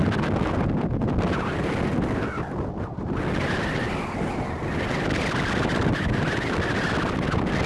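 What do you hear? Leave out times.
Wind buffeting the camera microphone: a loud, continuous rush and rumble that swells and eases.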